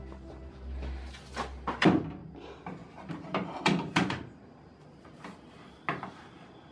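Kitchen handling noise as a baked pizza is taken out of a small oven and lifted onto a plate with a spatula: a few sharp knocks and clatters, two close together about one and a half seconds in, two more about three and a half seconds in and one near the end.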